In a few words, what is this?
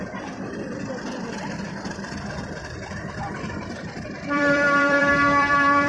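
train horn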